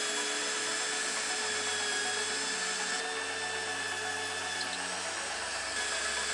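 Drill press running steadily, its twist bit boring a hole through a steel bracket plate.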